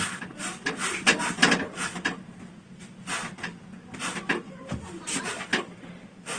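Irregular light knocks and rubbing as a roti is pressed down and shifted by hand on a tawa griddle over a gas stove, the pan knocking on the burner.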